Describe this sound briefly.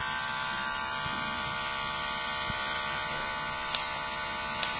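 Cordless hair and beard clipper motor running with a steady electric buzz.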